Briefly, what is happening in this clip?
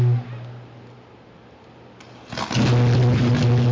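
Downed high-voltage power line arcing to ground: a low electrical buzz hums on and off.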